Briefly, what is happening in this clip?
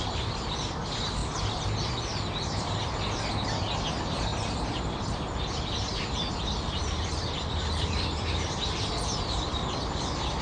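Woodland birds chirping: a dense run of short, high calls over a low, steady rumble.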